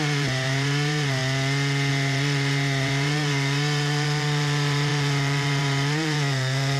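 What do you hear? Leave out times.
Stihl MS 881 Magnum 122 cc two-stroke chainsaw running.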